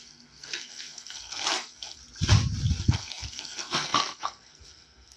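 Thin plastic toy packaging crinkling in irregular bursts as a bagged figure is handled and opened, with a brief low rumble of handling about two and a half seconds in.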